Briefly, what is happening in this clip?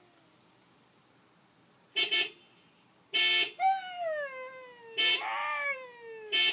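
Short car horn toots, about six of them, answered by a Siberian husky howling along.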